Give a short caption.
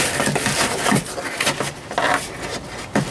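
Aluminium foil crinkling and rustling as a vacuum tube is wrapped in it for storage, in several long spells, with quieter handling taps and knocks in between.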